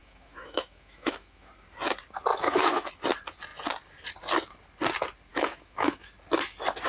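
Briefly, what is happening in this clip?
Shaved ice being crunched and chewed in the mouth, close to a clip-on microphone: quick, irregular crackling crunches that come in denser bursts with each mouthful.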